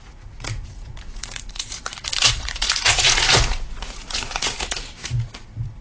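Hockey trading cards being handled and slid against each other, a dense crinkling rustle that builds and is loudest in the middle, with a few soft low thuds.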